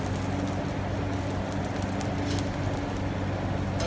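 Steady low mechanical hum with a constant rushing noise, and a few faint crackles from the open charcoal fire under a spit-roasted suckling pig.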